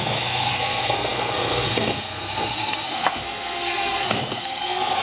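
Electric hand mixer running steadily, its twin beaters whisking cake batter in a glass bowl: a high motor whine, with the beaters knocking against the bowl a few times.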